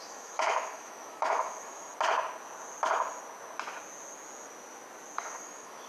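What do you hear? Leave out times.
Felling wedges being hammered into the back cut of a tree.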